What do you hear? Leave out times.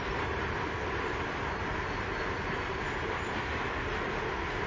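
A steady rumbling noise that stays even throughout, with no distinct tones or knocks.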